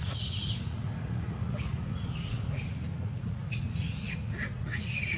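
Baby macaque giving about six short, high-pitched screams in quick succession, each with a falling pitch, the later ones louder.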